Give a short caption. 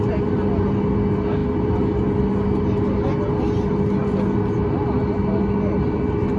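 Cabin noise of a Boeing 737 MAX 8 taxiing: a steady drone from its CFM LEAP-1B engines at idle and the cabin air.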